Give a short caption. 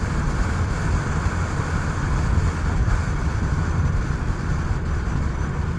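Steady driving noise of a Skoda Kodiaq on the road.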